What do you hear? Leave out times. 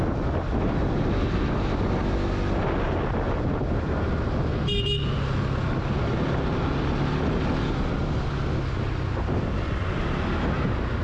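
Motorcycle engine running steadily under way.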